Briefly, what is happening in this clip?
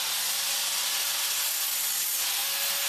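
Angle grinder cutting a thin sheet-steel shelf panel: a continuous, loud hiss of the disc on the metal over the motor's steady whine, with a few brief dips.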